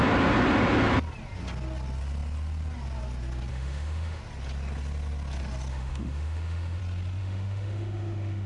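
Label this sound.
loader engine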